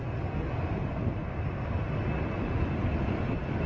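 Boeing 747's four jet engines at takeoff thrust as it rolls toward the microphone: a steady low rumble with a faint high whine over it, growing slightly louder near the end.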